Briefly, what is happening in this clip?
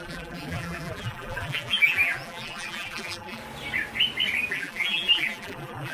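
Birds chirping.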